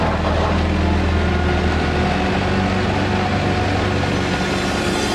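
Engines of tree-removal machinery, a tracked loader and a wood chipper, running steadily with a constant drone.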